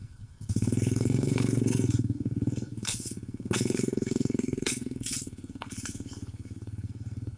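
Small pickup truck's engine labouring in thick mud, revving hard about half a second in and again a few seconds later, with scattered sharp clicks and knocks.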